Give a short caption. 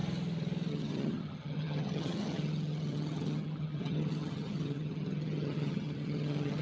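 Minibike's 160cc single-cylinder four-stroke water-pump engine (Honda GX160 type) running under load as the bike is ridden. Its speed rises and falls, with brief drops a few times as the throttle is eased.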